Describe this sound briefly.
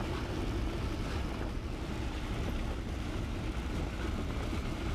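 Steady road and wind noise inside the cabin of a Chevrolet cruising at highway speed: a dense low rumble with an even hiss above it.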